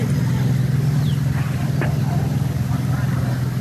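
Motorbike engine running at a steady cruise with road noise as it rides along, a constant low hum.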